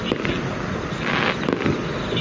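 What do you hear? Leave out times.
Japanese warimono aerial firework shells going off.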